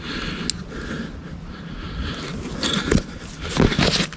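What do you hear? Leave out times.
Close handling of gear and shifting on dry brush: rustles, crinkles, crunches and small clicks.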